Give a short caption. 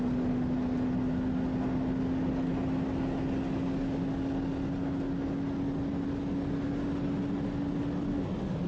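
Car engine accelerating hard at full throttle through the gears.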